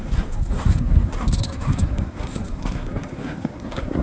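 Footsteps of a person walking on a dry dirt path: soft, fairly regular crunching steps over a low rumble.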